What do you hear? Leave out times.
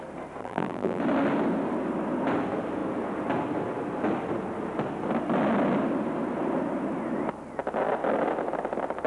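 Aerial firework shells bursting overhead in a dense, near-continuous run of bangs, broken by a few brief lulls.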